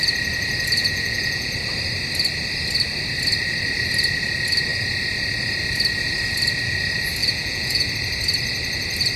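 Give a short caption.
Night-time insect chorus: crickets trilling steadily.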